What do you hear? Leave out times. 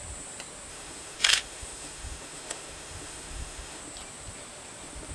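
Handheld camera handling noise.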